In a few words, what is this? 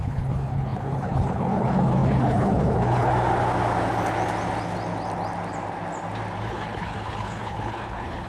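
bus engine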